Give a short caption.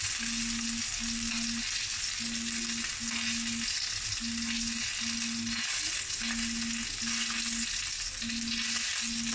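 Threadfin fish fillet pan-frying in oil, a steady sizzle and crackle.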